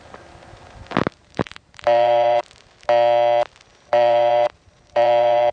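Telephone busy signal from a 1970 New York Bell System exchange, reached by dialing a 9970 number that is permanently busy: a couple of clicks on the line, then, about one and a half seconds in, the busy tone pulsing on and off about once a second, four times.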